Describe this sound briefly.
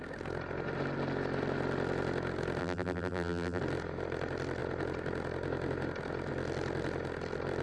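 Go-kart engines idling steadily, the note swelling and easing a little a few times.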